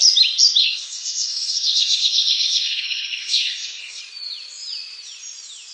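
Songbirds singing: many quick, high chirps, downward-sweeping notes and short trills overlapping.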